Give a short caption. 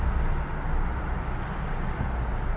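Honda Jazz driving slowly: steady engine and tyre rumble.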